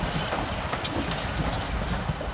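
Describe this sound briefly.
A steam-hauled passenger train running past and climbing away.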